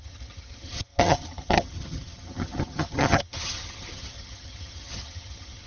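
Clothing rustling and body shifting on a yoga mat as a person lowers into child's pose, with a few loud short bursts in the first half, then a faint steady hiss.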